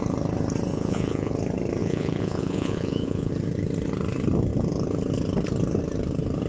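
Wind buffeting the microphone at the shore: a steady low rumble.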